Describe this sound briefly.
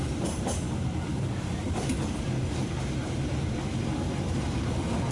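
Kereta Api Indonesia passenger train running along the track, heard from inside the carriage: a steady low rumble with scattered clicks of the wheels over rail joints.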